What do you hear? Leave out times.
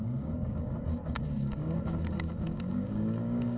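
Turbocharged 4G63 2.0-litre four-cylinder of a drag car heard from inside the cabin: idling at the line.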